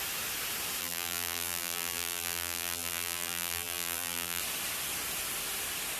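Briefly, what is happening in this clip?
Waterfall cascading onto rocks.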